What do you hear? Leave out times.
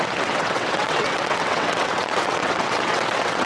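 Steady patter of light rain, an even crackling hiss.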